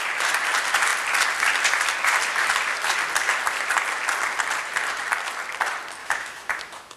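Audience applauding: many hands clapping together, dying away about seven seconds in.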